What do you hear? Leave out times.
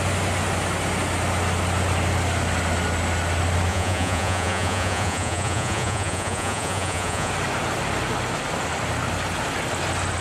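Large truck engine running steadily: a constant low drone under a wide, even noise.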